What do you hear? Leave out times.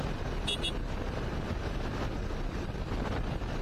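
Steady wind rushing over the microphone of a motorcycle on the move, with engine and road noise blended underneath.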